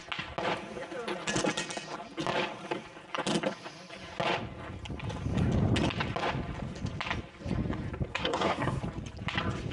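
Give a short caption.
Athletes breathing hard from fatigue, with faint voices in the background and scattered irregular knocks and clanks.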